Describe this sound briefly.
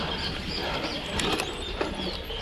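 Outdoor ambience with a few sharp clicks or knocks.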